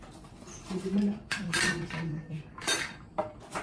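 A silicone spatula scraping and knocking against a stainless steel pot as boiled penne is tipped out into a plastic bowl. A few sharp knocks stand out, the loudest about two and three seconds in.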